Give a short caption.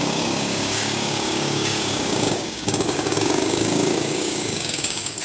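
Electric jackhammer (corded demolition breaker) hammering into the ground and concrete rubble to dig a foundation.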